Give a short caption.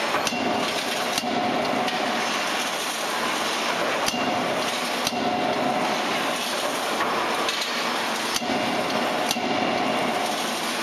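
A 16 kJ CNC double-acting die forging hammer striking a hot workpiece in its dies.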